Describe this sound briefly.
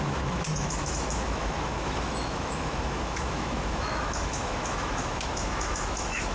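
Jackdaw pecking birdseed off a wooden bird table: a few sharp taps of its beak on the wood over a steady background hiss, with short runs of faint high ticking.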